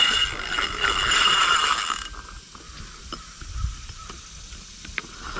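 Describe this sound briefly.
Spinning reel being cranked, its gears whirring in two spells.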